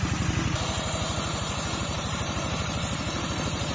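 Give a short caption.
Engine of a walk-behind two-wheel tractor running steadily under load as its mower attachment slashes through undergrowth.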